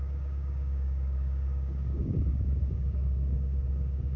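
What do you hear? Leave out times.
2017 Shelby GT350R's 5.2-litre flat-plane-crank V8 idling steadily, heard from inside the cabin as a deep, even hum. The engine is still cold, just after start-up, with oil at about 66 °F.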